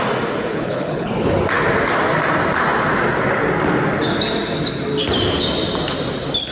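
Table tennis rally: a plastic ball clicking sharply off paddles and the table several times, over a background of voices in the hall. Brief high squeaks come a few times between about four and six seconds in.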